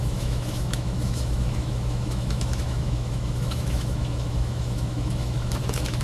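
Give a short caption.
Paper rustling as a journal's pages are flipped and a paper tea-bag envelope is handled.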